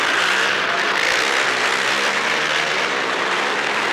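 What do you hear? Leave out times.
Racing quad (ATV) engines revving up and down as they ride the dirt track, the pitch rising and falling with the throttle.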